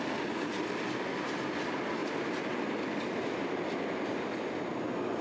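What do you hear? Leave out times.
A steady low rumble throughout.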